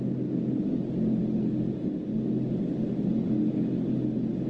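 Indoor skydiving vertical wind tunnel blowing air up through its flight chamber: a loud, steady rush of air with a low hum under it.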